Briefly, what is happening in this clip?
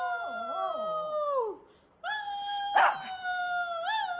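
Shih Tzu howling.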